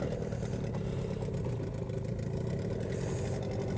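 A boat's outboard motor throttles up a fraction of a second in and then runs steadily under power.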